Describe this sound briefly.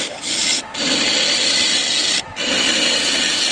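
A wood-turning gouge hollows the inside of a wooden bowl spinning on a homemade lathe. The steady scraping cut is broken by many brief gaps as the tool is lifted and set back.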